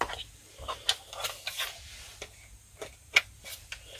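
Light clicks and rustling of plastic and cable as a charger lead is handled and plugged into a WORX 24V lawnmower battery pack, with the sharpest click about three seconds in.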